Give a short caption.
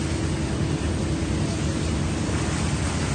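Steady drone of a fishing trawler's engines and deck machinery.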